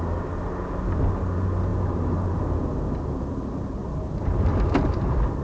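Alpine A310's 2.7-litre V6 running hard under load, heard from inside the car, with tyre and road noise underneath. It gets a little louder near the end, and there is a sharp knock about four and a half seconds in.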